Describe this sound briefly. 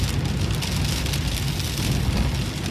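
Rain falling on a moving car with low road and engine rumble, heard from inside the cabin, with a few sharp ticks.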